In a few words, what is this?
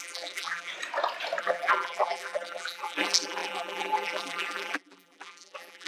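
water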